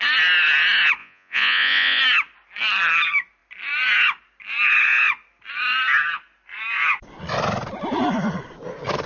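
A monkey calling over and over, about one wavering call a second, the calls growing quieter as they go on. About seven seconds in, horses take over with low grunts, snorts and a whinny.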